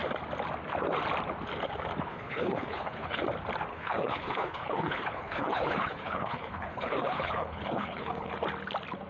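Shallow sea water splashing and sloshing around the legs of someone wading, in quick uneven strokes about two a second that ease off in the last couple of seconds.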